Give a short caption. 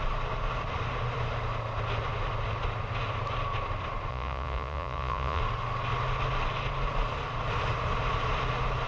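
Honda CB750 Hornet parallel-twin motorcycle engine running steadily while cruising along a lane, with the rumble of wind on the camera microphone.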